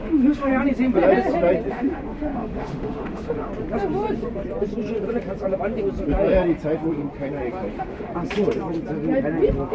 Flohmarkt, Mauerpark, Plattenhändler - Fohmarkt, Mauerpark, Plattenhändler
Berlin, Germany